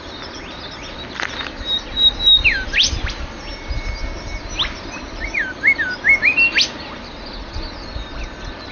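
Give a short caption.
Wild birds calling from the scrub: scattered whistled notes that sweep sharply up or down in pitch, some in short runs of several, spread through the whole stretch.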